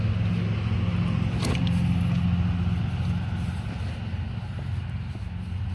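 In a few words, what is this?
engine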